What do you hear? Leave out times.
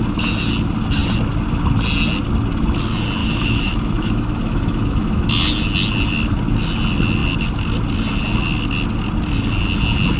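Steady low engine hum of the boat.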